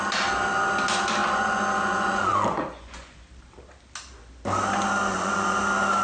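De'Longhi Magnifica Evo bean-to-cup coffee machine's pump humming as it runs its rinse cycle on being switched off. The hum stops about two and a half seconds in, a click follows, and it starts again about four and a half seconds in.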